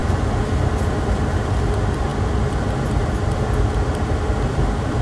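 Steady low background rumble, with a few faint high ticks or crackles between about a half and three and a half seconds in.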